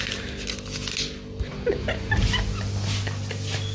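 A steady low electrical hum, stronger from a little past two seconds in, with a few faint clicks and handling noises.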